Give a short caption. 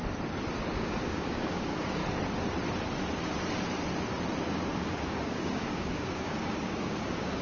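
Sea surf breaking on a rocky shore.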